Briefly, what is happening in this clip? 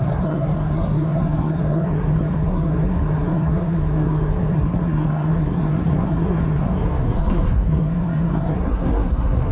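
Steady drone of a 7.3L turbo-diesel Ford F-350 pickup cruising at highway speed, with road noise, heard from inside the cab.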